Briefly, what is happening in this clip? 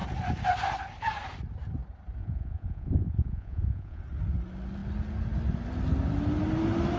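An SUV's engine running.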